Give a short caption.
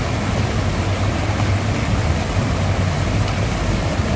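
Fountain jets splashing into a pool: a steady rushing, splashing water noise, with a low steady hum beneath it in stretches.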